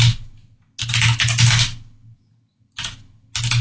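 Computer keyboard being typed on in bursts: a short flurry of keystrokes at the start, a longer run of about a second, then two quick flurries near the end.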